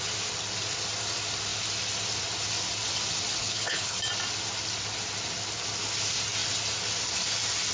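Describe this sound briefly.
Beef steak sizzling in hot oil in a nonstick frying pan, the sizzle growing steadily louder as it cooks.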